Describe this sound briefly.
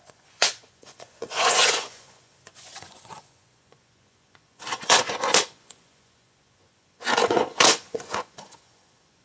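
Plastic DVD cases clacking and rustling as they are handled and swapped. Four short clusters of sharp clicks.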